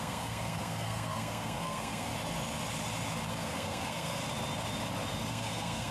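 Helicopter's turbine engine running with its rotors turning: a steady, loud drone with a low hum underneath and a faint high whine.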